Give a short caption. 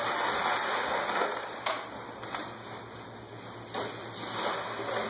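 Bagged ice being poured into a plastic trash can: a rushing, rattling cascade of ice cubes that comes in several pours, with a few brief knocks, over a steady low hum.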